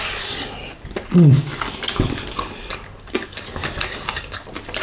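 Close-up eating sounds: chewing, with small clicks of fingers mixing rice and dal on china plates. About one and a half seconds in comes one short voice-like sound that falls in pitch.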